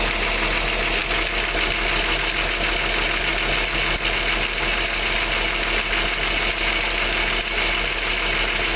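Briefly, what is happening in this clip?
Rear-mounted diesel engine of an intercity bus idling steadily in its open engine bay, accessory belts and pulleys spinning. It is running again after a stall that the crew put down to air in the fuel line following a diesel fuel-filter change.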